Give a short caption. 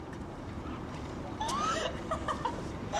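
People laughing, a woman's high, gliding laughs over a low steady background hum.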